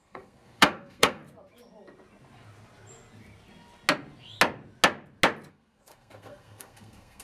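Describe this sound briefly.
Hammer striking the wooden handle of a chisel as it chops a recess into the edge of a wooden door frame: sharp knocks in quick groups of two to four.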